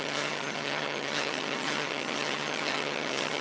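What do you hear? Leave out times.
Tea-bag packing machines running in a factory: a dense, steady mechanical clatter over a low hum.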